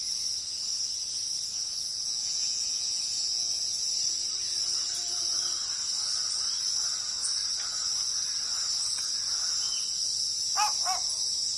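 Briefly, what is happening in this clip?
A steady, high-pitched insect chorus.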